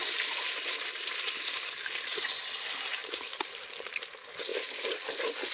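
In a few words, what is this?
frying food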